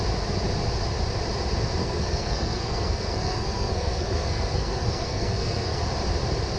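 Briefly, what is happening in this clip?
Steady low rumble with a hiss above it on the flight deck of a Boeing 777.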